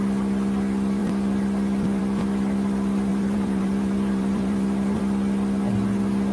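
Steady electrical hum: one low, unchanging tone with a few overtones above it, and nothing else.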